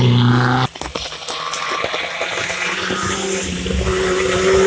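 Rally car engine at high revs passing close, cut off suddenly about a second in; then the faint, steady sound of a distant rally car engine, growing louder near the end as it approaches.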